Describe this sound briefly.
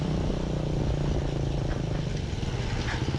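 A motor vehicle engine running close by.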